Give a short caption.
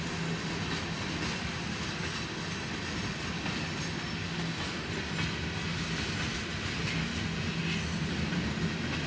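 Freight cars of a long mixed freight train rolling past: a steady rumble of steel wheels on rail, with scattered clicks as the wheels cross rail joints.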